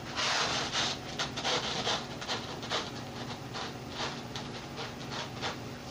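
A knife sawing horizontally through a block of soft Hawaiian sweet rolls, with repeated back-and-forth rasping strokes about two or three a second. The strokes grow fainter in the second half.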